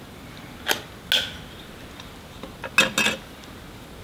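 A ring-pull food can being opened and emptied: a few sharp metallic clicks and clinks, the loudest about one and a half seconds in with a brief ring, then a short clatter about three seconds in as the contents go into the pot.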